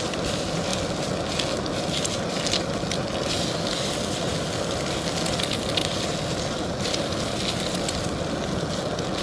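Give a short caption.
Primus Omnifuel stove burner running with a steady hiss under a frying pan, with crackling from the frying eggs and occasional clicks of a utensil on the pan.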